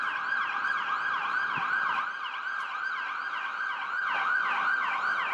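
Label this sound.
siren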